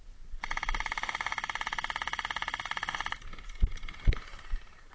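Electric gel blaster firing a full-auto burst lasting nearly three seconds: a fast, even buzz from the motor and gearbox that starts and stops abruptly. Two dull thumps follow, then a sharp click near the end.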